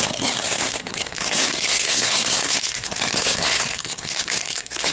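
Thin clear plastic packaging bags crinkling and crackling continuously as they are handled and turned over.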